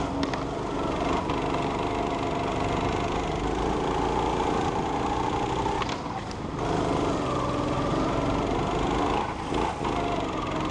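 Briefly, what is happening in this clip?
Go-kart engine heard from on board, its revs rising and falling continuously as the kart is driven through corners.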